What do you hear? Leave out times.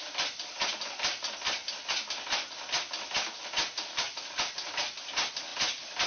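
Sewer inspection camera's push cable being fed down a 4-inch cast iron drain line.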